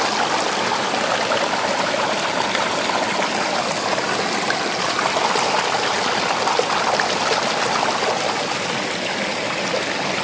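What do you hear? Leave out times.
Steady rushing hiss, like running water.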